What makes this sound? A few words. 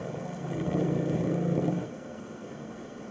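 dog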